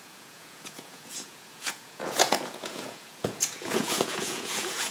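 Rustling and crinkling of a drawstring bag being rummaged through by hand for the next squishy toy. It starts about two seconds in and runs for about three seconds, after a few faint clicks.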